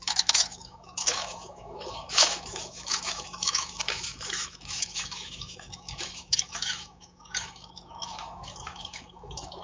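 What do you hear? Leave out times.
Close-miked chewing and mouth noises from eating a burrito: a run of irregular wet clicks and crackles, with a few louder ones.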